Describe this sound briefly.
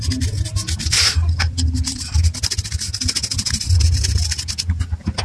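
Paintbrush bristles scrubbing dust off a plastic computer power-supply fan frame and blades, a rapid run of dry scratchy strokes.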